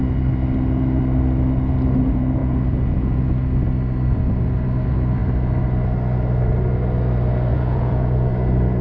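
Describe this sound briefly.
Kymco Agility 50 scooter's 50cc single-cylinder engine running steadily at full throttle, at about 35 mph, its top speed.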